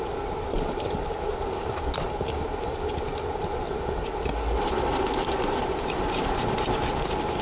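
Light clicks and knocks of an alternator's copper-wound stator being fitted by hand onto its metal housing, the sharpest about two seconds in, with small ticks later on, over a faint steady hum.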